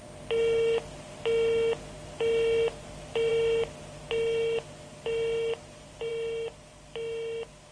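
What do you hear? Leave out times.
Telephone busy tone.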